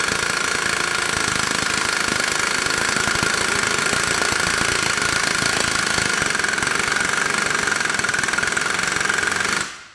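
Capri Twin Power CP35205 half-inch pneumatic impact wrench hammering continuously at full trigger against a torque tester, in reverse at higher line pressure. Its rapid blows and air hiss hold steady, then cut off suddenly about nine and a half seconds in.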